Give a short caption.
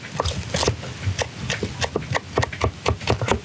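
A kitchen knife slicing shallots on a wooden chopping board.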